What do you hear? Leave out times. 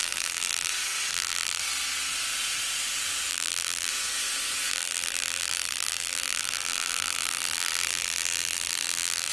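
A curved wooden workpiece being sanded on the spinning abrasive disc of a 12-inch induction-motor disc sander.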